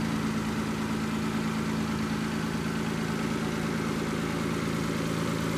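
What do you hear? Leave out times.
Peugeot 107's 1.0-litre three-cylinder 12-valve petrol engine idling steadily, heard close up over the open engine bay.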